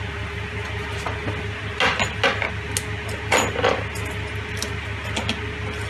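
Steel washers and nuts clinking on a threaded rod as a nut is fitted by hand: a handful of short metallic clicks over a couple of seconds, over a faint steady hum.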